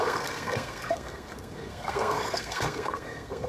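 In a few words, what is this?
water splashing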